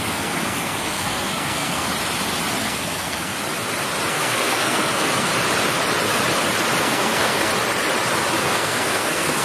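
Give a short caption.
Steady rush of a rocky woodland stream tumbling over small cascades and falls.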